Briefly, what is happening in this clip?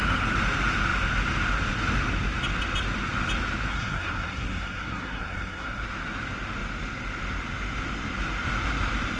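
Motorcycle riding at speed, wind rushing over the camera microphone over the steady running of the engine and road noise.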